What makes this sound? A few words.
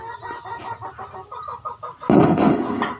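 chicken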